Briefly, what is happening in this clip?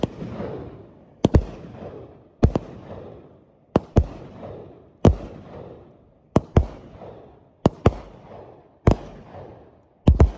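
Outlaw Pyro 'Sir Vegas' 500-gram, 30-shot firework cake firing its shots one after another.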